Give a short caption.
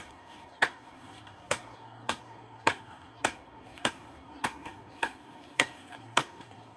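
Machete chopping branches off felled tree trunks.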